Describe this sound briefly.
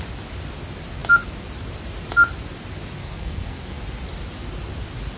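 Nokia 6700 Slide keypad tones as its navigation key is pressed: six short beeps of the same pitch, each with a faint key click.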